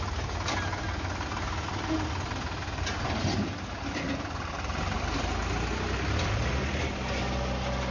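Sonalika tractor's diesel engine running at low revs, with a sharp knock about three seconds in. Near the end the engine settles into a steady idle hum.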